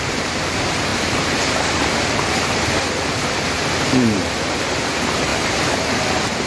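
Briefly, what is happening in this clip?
Steady rain falling on wet concrete and puddles, an even, unbroken hiss.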